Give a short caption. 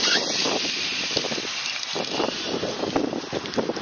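Electric 1/8-scale RC buggy (Serpent 811 BE Cobra) driving over dirt and grass: the motor whines, rising and falling with the throttle, over the scrabble of tyres on loose soil.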